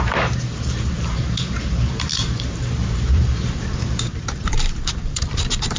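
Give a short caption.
Hand tools running nuts down onto the studs of a motorcycle engine's top end with a 12 mm socket: light metallic clinks and runs of quick clicking.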